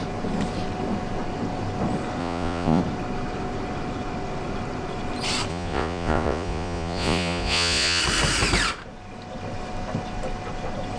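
Cordless drill-driver running for about a second and a half, driving a screw to fasten a plastic cover back on, then cutting off suddenly. A few clicks and knocks of handling the tool and parts come before it.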